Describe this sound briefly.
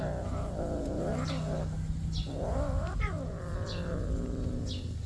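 Cat yowling during a play-fight: two long, drawn-out wavering calls.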